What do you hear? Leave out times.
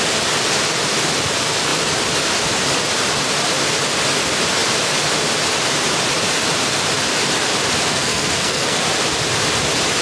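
Waterfall: a steady, even rush of falling water over rocks.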